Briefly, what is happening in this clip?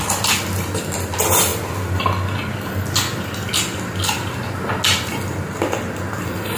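Wet, smacking eating sounds: chicken adobo being chewed and torn from the bone by hand, with many irregular short clicks and smacks of lips and mouth.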